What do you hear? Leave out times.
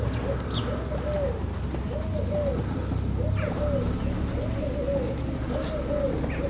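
Small wild birds chirping and singing, fairly faint.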